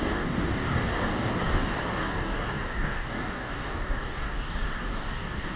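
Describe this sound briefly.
Heavy surf washing in and foaming over the sand: a steady rushing that swells and eases with the waves, with wind rumbling on the microphone.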